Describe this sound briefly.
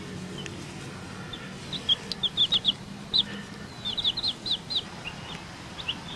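Two-week-old chicks peeping: short, high cheeps, singly and in quick runs of several, on and off throughout.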